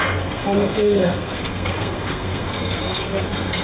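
Steel bolts and parts of a mini crane's boom clinking and clicking lightly as they are handled and fitted, several short clinks in the second half, over a steady low hum.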